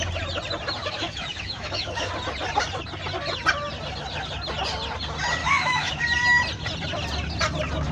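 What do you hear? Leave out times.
A flock of bantam-cross hens and roosters clucking continuously as they feed, a busy overlapping chatter with a few louder calls standing out now and then.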